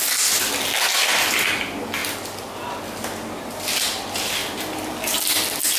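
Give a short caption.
An onion being peeled by hand: the dry, papery skin crackling and tearing in irregular bursts, with a knife knocking and scraping on a wooden cutting board.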